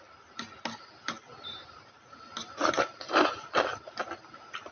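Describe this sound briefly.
Metal forks clicking and scraping against a ceramic bowl of noodles in scattered, irregular clicks.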